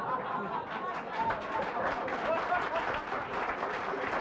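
Audience laughing and clapping, a dense patter of hands under scattered voices.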